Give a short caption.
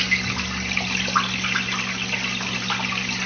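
Water trickling and dripping in a turtle tank, with many small drips over a steady low hum.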